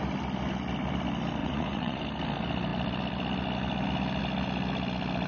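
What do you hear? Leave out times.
Farm tractor on rear half-tracks, its diesel engine running steadily under load as it pushes mud with a front blade through a flooded paddy.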